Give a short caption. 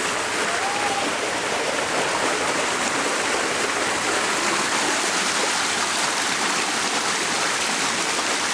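Water rushing down a water-park slide flume and pouring into the splash pool: a loud, steady, even hiss of running water.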